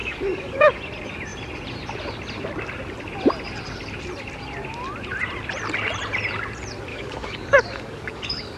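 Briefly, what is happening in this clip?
Birds calling and chirping, many short calls and sweeping notes overlapping, over a low steady hum.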